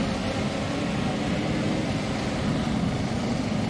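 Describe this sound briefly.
Motorcycle engines running at idle over a steady wash of outdoor noise, their faint tones wandering slightly in pitch.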